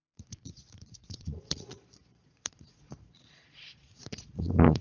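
Computer mouse clicks and small scattered handling noises close to the microphone, with a louder muffled puff near the end.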